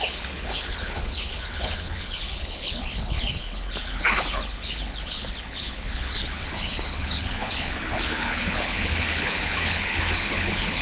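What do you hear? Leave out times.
Backyard hens clucking now and then, faint, over a steady low rumble.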